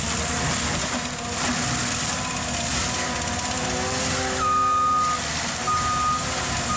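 ASV RT-135 compact track loader running under load with its forestry mulcher head spinning: a loud, steady diesel-and-mulcher din. About four seconds in, its reversing alarm starts beeping, one steady tone switching on and off, as the machine backs up. The sound cuts off abruptly just before the end.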